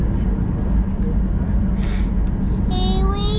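Steady low rumble inside the cabin of a Boeing 737-800 taxiing after landing, its CFM56 engines at taxi power. About two and a half seconds in, a high, wavering voice rises over it.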